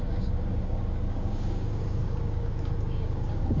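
Steady low rumble of a Hyundai Grand Starex idling, heard inside the cab, with the car radio turned down low so its broadcast is only faintly heard.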